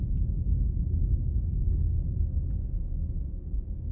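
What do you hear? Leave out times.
Car driving slowly along a road, a low rumble of engine and road noise.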